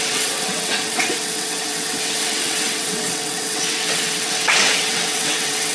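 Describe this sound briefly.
Rod-bending machine bending a steel rod into a rectangular table frame.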